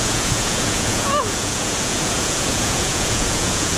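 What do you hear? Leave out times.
Waterfall water rushing and splashing over rocks close around the microphone: a steady, even rushing noise.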